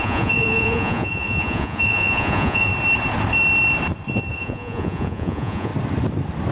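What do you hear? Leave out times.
A 2000 Volvo front-loader garbage truck's diesel engine running as it reverses.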